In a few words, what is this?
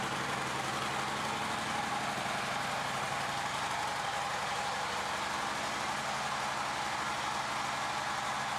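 motorcycle engine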